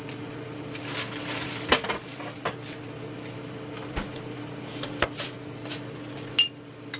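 Forks and dishes clinking and knocking about eight times at irregular moments, the loudest about one and a half seconds in, as a bowl of chopped vegetables is tossed with two forks. A steady low hum runs underneath.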